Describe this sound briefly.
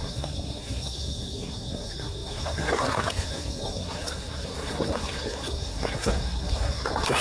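Stand-up paddle strokes in calm water.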